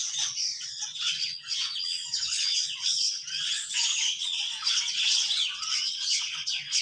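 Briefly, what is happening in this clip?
Many caged birds of mixed species, including lovebirds and starlings, chirping, whistling and squawking all at once in a dense, overlapping chorus.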